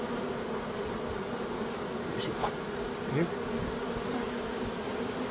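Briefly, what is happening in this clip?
A large honey bee swarm buzzing: a steady, even hum of thousands of bees clustered together.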